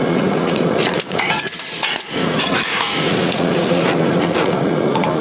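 A few sharp clinks and knocks of steel tools and stock being handled on a steel table, over a steady mechanical hum from shop equipment.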